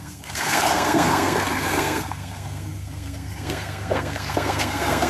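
A cast net thrown into a shallow, muddy stream, hitting the water with a splash about half a second in. Water then keeps sloshing as a man sinks down into the water beside it.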